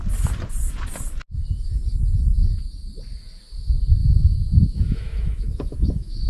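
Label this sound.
insects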